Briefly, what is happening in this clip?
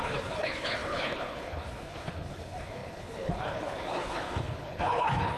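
Soccer players shouting and calling to each other in a reverberant indoor hall, with repeated thuds of the ball being kicked.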